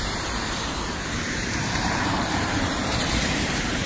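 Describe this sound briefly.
Steady rushing noise of riding a bicycle along a rain-soaked street.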